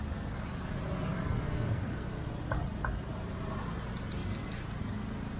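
Motor scooter engines running in slow, congested street traffic, a steady low rumble. A couple of sharp clicks come about two and a half seconds in, and light ticking near the end.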